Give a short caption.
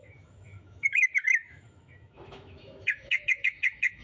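Yellow-vented bulbul calling.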